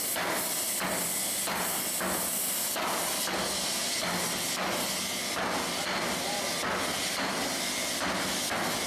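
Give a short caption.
Team of smiths hammering a hot metal plate in turn, hand-flanging (Kümpeln) a locomotive firebox tube sheet.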